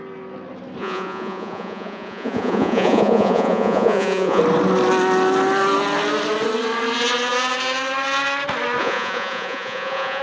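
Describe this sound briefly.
Lamborghini Murcielago R-SV GT1's 6.5-litre V12 racing engine running hard past the track edge, its pitch climbing and dropping back at each gear change.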